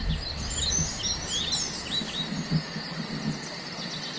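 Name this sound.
bird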